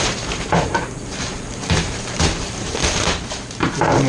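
Clear plastic wrapping around a crab pot crinkling and rustling as it is handled, in short irregular bursts, about seven in four seconds.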